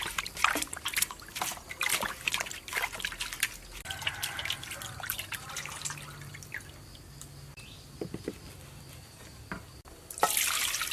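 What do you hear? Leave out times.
Raw pork belly being washed by hand in a basin of water: splashing, trickling and dripping in bursts, with quieter pauses between.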